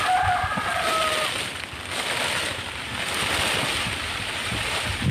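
Mango tree leaves and branches rustling in two swells as a man up in the tree shakes them to bring the fruit down, with a few dull thuds, the loudest near the end.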